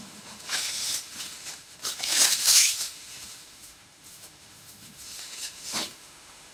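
Dry banana leaves rustling as they are pulled off a pile of harvested cassava roots, in three bursts, the loudest about two and a half seconds in.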